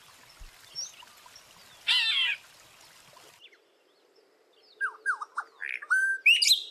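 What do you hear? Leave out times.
Golden-winged cacique (tecelão) singing.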